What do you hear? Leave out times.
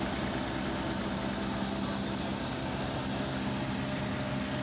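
Massey Ferguson 240 tractor's three-cylinder diesel engine running steadily, driving a flat belt and pulleys to a small grain flour mill (atta chakki). The whir of the grinding mill and belt mixes with the engine.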